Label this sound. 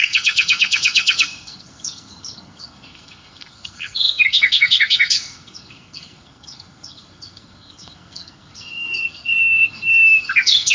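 songbird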